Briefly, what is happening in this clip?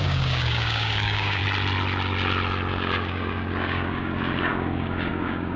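P-51D Mustang's Packard Merlin V-1650-7 V12 and propeller passing low.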